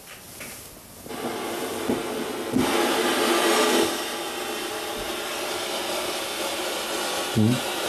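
A handheld radio receiver used for spirit-box style EVP listening switches on about one and a half seconds in and gives a steady static hiss. The hiss swells for a moment around the middle, and there is a short click just before the swell.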